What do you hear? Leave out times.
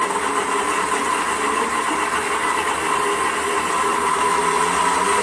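A short knock.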